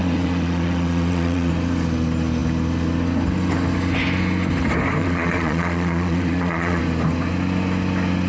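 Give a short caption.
Caterpillar 336D hydraulic excavator's six-cylinder diesel running steadily under load while digging rock.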